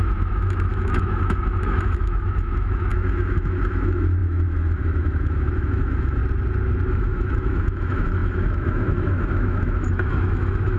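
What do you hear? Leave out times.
Wind buffeting a bike-mounted action camera's microphone together with the road bike's tyres rolling on tarmac at speed: a steady low rumble with a constant hiss and hum above it.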